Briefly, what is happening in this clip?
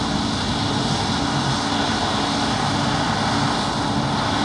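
Combine harvester at work.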